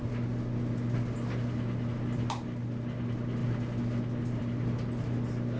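A steady low hum that holds one level throughout, with a faint tick about halfway through.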